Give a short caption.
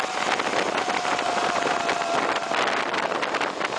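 Vespa PX scooter's single-cylinder two-stroke engine running under way, heard from on board over steady wind and road noise. Its note drifts slowly as the speed changes.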